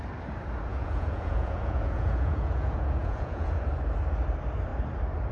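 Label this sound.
aircraft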